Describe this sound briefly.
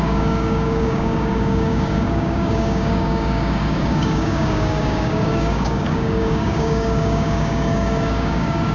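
Skid steer running at working revs with a steady whine.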